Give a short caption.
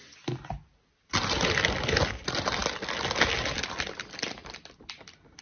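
Clear plastic packaging bag crinkling and rustling as it is handled.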